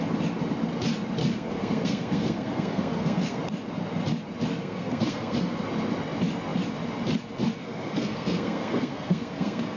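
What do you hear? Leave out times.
Freight trains of bogie tank wagons rolling past at speed: a steady rumble with a rapid clatter of wheels over rail joints.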